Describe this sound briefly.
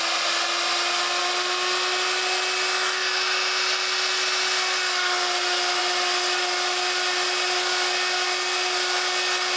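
CNC router spindle motor with a 90-degree carbide V-groove bit, engraving plywood.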